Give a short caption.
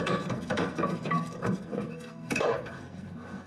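Hand ratchet clicking in repeated back-strokes while the 14 mm caliper bracket bolts on a rear disc brake are being undone.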